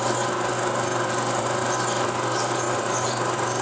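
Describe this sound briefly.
16 mm film projector running: a steady mechanical whirr with faint, irregular ticks.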